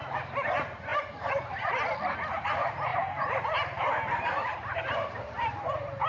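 A large pack of hunting dogs yelping and barking all at once, many high yips overlapping without a break.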